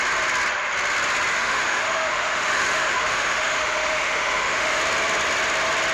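LKT forestry skidder's diesel engine running steadily and loudly as the machine drives.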